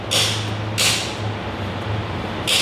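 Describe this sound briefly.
Paper towel rubbed and twisted inside the center cylinder of a Polarstar micro regulator: a string of short rustling swishes.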